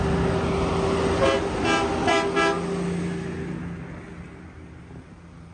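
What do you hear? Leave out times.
Heavy truck's diesel engine running steadily and growing louder.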